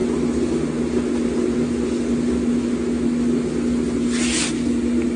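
Mabe washer-dryer tower's washer running in its spin cycle with a steady hum and rumble, the noise of bearings that water has got into and stripped of grease. A brief hiss about four seconds in.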